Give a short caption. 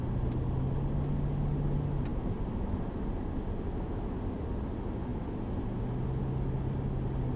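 A car driving at highway speed, heard from inside the cabin: steady tyre and road noise with a low engine drone.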